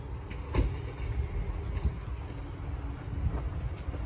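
Low, steady rumble of a vehicle engine running nearby on the street, with a faint steady hum and a few light knocks.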